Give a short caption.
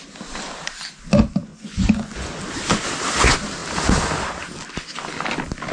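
A few scattered knocks and thumps with light rustling.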